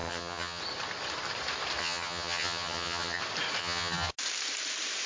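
Handling noise of hands working PVC pipe fittings and a rubber coupling on a fridge compressor: scattered small clicks and taps over a steady hiss, with one heavy thump about three and a half seconds in and a brief cut in the sound just after.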